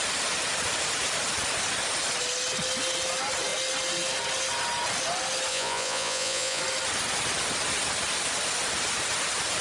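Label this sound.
angle grinder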